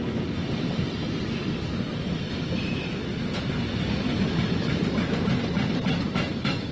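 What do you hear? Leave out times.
Loaded container freight train of articulated Sggmrss wagons passing close by: a steady rolling rumble.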